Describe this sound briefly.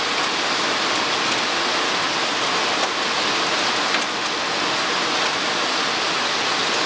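Heavy rain pouring steadily in a thunderstorm, an even hiss.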